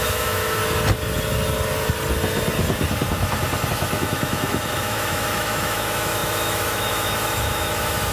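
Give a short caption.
A motor or engine running steadily, a droning hum of several fixed tones.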